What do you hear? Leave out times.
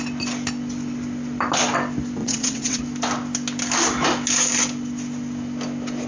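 Ceramic bowl and plate clinking and knocking while flour is tipped into the bowl and rubbed by hand into butter, sugar and egg yolks for sablé pastry dough.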